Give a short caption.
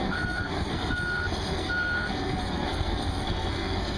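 Diesel engine of a tracked one-pass trencher running steadily under load with a deep rumble.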